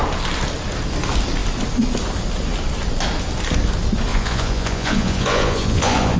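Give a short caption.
Scattered light taps and clicks, like footsteps and small objects being handled on a gritty floor, over a low steady rumble.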